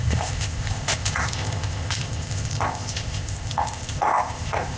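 Squirrels gnawing at a chocolate bunny: irregular short crunchy clicks that come more often in the last second or so. A faint steady low hum runs underneath.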